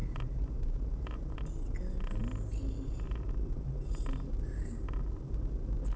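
A moving car's engine and tyre rumble heard from inside the cabin, low and steady, with a few light clicks.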